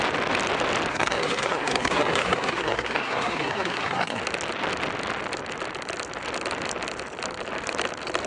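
Mountain bike rolling fast over a dirt and gravel trail: a dense, crackling crunch of tyres on stones with a rattle of small knocks from the bike, easing off near the end.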